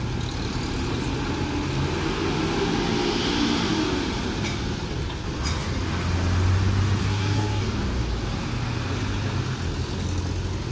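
Trucks, motorcycles and a car driving past at close range, their engines running. One engine revs up about two and a half seconds in, and a heavier truck engine rumbles loudest around six and a half to seven and a half seconds in.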